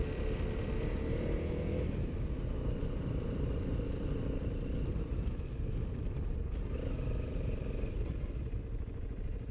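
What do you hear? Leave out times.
Motorcycle engine running under way, its note rising and falling several times as the speed changes, over a constant low rumble.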